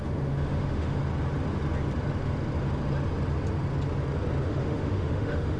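Steady cockpit noise of a Cessna Citation II twin-turbofan business jet in flight on approach: a constant rush of air over the airframe mixed with a steady low engine hum.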